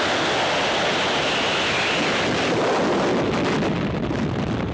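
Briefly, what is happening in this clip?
Loud rush of freefall wind over a skydiver's helmet-mounted camera.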